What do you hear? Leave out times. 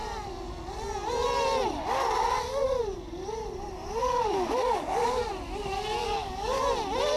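Brushless motors and propellers of an OFM Hyper 330 racing quadcopter in flight, heard from on board: a whine that rises and falls in quick swoops as the throttle changes.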